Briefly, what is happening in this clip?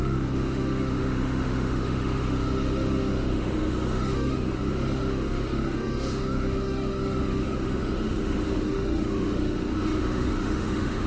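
Yamaha Grizzly ATV engine running steadily while riding.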